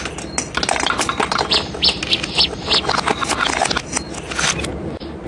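Sharp plastic clicks and knocks from a handheld toy dart gun being worked and fired, knocking a ball off its stand, with short high bird chirps in the background.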